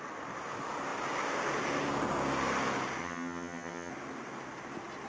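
A motor vehicle passing by: a rush of engine and tyre noise swells, is loudest near the middle, and fades away.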